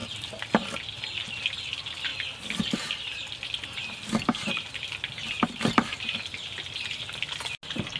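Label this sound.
knife chopping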